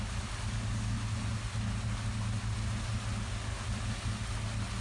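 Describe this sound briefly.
Motorboat engine running steadily underway, a constant low hum over a wash of water noise.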